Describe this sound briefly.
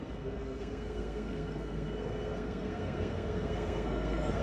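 Freightliner Class 66 diesel locomotive's two-stroke V12 engine running as it approaches and passes close by at the head of a container freight train.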